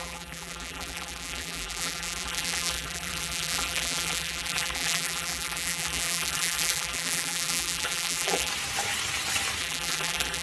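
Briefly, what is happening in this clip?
Pechay (bok choy) sizzling in oil as it is stir-fried in a nonstick wok, a steady frying hiss.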